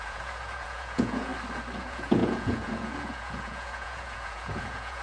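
A few short knocks and clatters of plastic toy pieces being handled at a toy play kitchen, the loudest with a brief rattle about two and a half seconds in, over a steady background hum.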